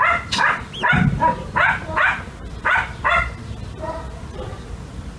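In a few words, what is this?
dog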